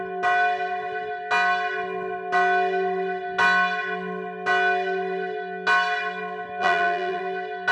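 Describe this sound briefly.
Church bells ringing a death knell (glas), with the large swinging bell in full peal.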